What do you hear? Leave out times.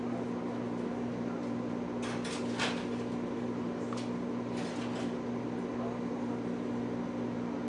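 A steady low electrical hum.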